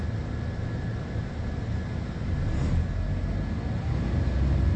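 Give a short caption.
Scania K230UB bus heard from inside the cabin: its engine runs steadily, with a thin constant high whine over the rumble.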